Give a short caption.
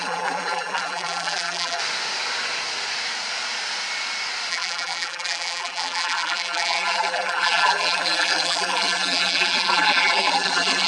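Saab JAS 39 Gripen fighter's jet engine running at taxi power.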